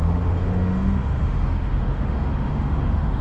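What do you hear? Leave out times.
City road traffic: cars passing on a street, a steady low rumble throughout.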